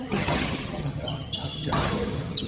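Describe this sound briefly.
Badminton rackets striking the shuttlecock in a doubles rally.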